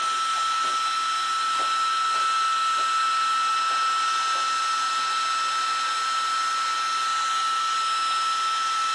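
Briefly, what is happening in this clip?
Wagner electric heat gun blowing steadily, a constant fan hiss with a high whine, while it heats paint to soften it for stripping. A few faint scrapes come from a thin putty knife lifting the softened paint off the sheet metal.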